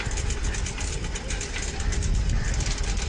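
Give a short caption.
A vehicle driving along a road: a steady low engine and road rumble.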